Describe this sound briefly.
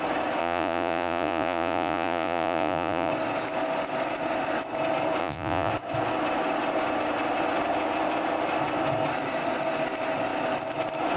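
Lathe cutting a screw thread in a steel bar with a single-point tool, running steadily with a held tone.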